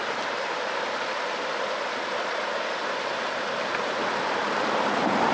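Small river rushing steadily over a shallow rocky riffle, an even hiss of water. Over the last two seconds the rush swells and grows deeper.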